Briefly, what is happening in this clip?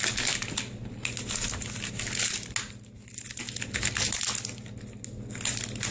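Foil clay bag crinkling in the hands in irregular bursts as it is twisted shut around the clay.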